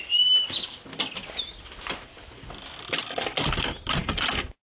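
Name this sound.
door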